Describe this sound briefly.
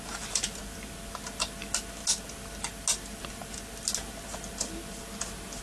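Small screwdriver undoing the cabinet screws of a Sony DCR-HC51E camcorder: faint, irregular light clicks and ticks of the driver bit and screws against the plastic housing.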